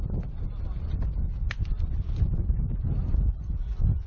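Wind buffeting the microphone: a steady low rumble, with a few faint scattered clicks over it.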